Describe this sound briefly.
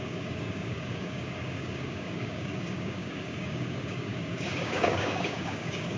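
Steady background hum with dishes being handled at a kitchen sink.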